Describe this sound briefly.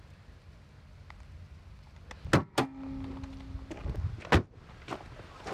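Wind rumbling on the microphone in a snowstorm.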